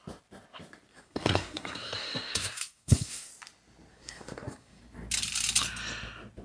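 Fingers rubbing and pressing wax polish into cracked leather on a sofa cushion: quiet, scratchy rubbing in two bursts, with a single dull thump about two and a half seconds in.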